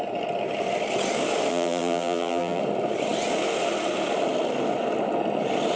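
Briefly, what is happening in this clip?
GT Power engine sound simulator playing a simulated car engine through its speaker at full volume, revving in about three surges as throttle is given to the RC car. The engine sound follows the throttle closely but is a little off from it.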